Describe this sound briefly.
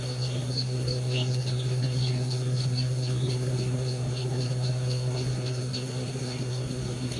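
Natural outdoor ambience: many short, high bird chirps scattered throughout over a steady high insect whine.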